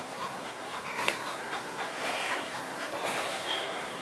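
A small dog panting, with a sharp click just over a second in.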